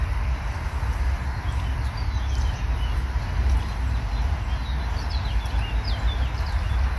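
Small birds chirping faintly in short, scattered calls, more of them in the second half, over a steady low rumble of wind on the microphone.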